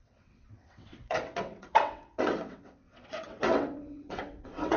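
Metal parts of a toy stove clanking and scraping as they are handled and fitted together: a run of sharp knocks with brief metallic ringing, starting about a second in, the loudest about one and a half seconds in.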